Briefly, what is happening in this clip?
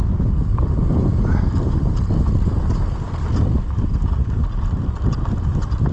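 Wind buffeting the camera microphone while riding a mountain bike downhill over a grassy dirt trail, a steady low rumble mixed with tyre noise, with scattered light clicks and rattles from the bike.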